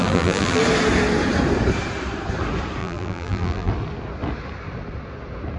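Twin-engine jet airliner passing low overhead on final approach with its gear down. Its engine noise fades after about two seconds, leaving wind rumbling on the microphone.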